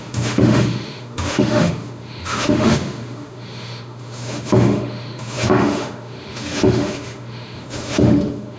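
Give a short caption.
Chinese chef's cleaver (cai dao) chopping through a tomato onto a wooden cutting board.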